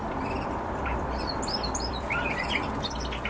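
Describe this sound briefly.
Caged songbirds chirping and calling in short scattered bursts, several clusters of quick high notes, over a steady low hum.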